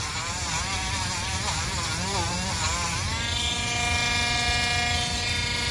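Handheld rotary tool grinding old tire glue off the bead of a rubber RC car tire. Its whine wavers in pitch as the bit bears on the rubber, then holds steady from about three seconds in before wavering again near the end.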